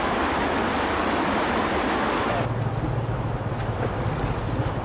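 River water splashing and churning as people and a carabao move through the shallows, a dense steady wash of noise. About two and a half seconds in it cuts to a quieter stretch of water noise with a low rumble underneath.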